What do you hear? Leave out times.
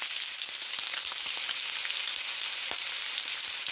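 An egg frying in a pan: a steady, high sizzle with frequent sharp pops and crackles scattered irregularly through it.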